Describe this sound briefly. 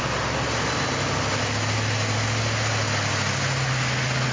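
Off-road pickup truck and Jeep engines running and revving as they drive through deep mud and water, with splashing.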